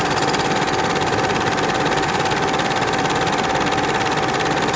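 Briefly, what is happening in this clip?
Super 8 film projector running: a steady mechanical whir and clatter with a constant hum.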